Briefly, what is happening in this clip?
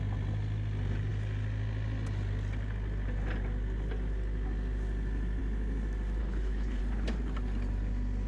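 New Holland mini excavator's diesel engine running steadily under hydraulic load as the arm and bucket dig out a beaver dam.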